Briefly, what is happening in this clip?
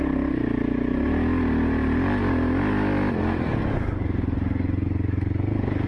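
Honda XR600R's single-cylinder four-stroke engine working hard under load up a steep dirt hill, its revs rising and falling with the throttle.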